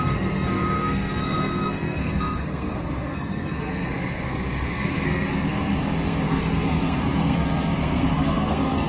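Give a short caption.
Engines of a Mack LE garbage truck and a Case wheel loader running steadily, working leaf piles.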